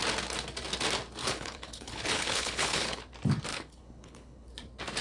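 Plastic parcel wrapping crinkling and rustling as a package is opened by hand, with one dull thump about three and a half seconds in. The rustling pauses briefly after the thump and starts again near the end.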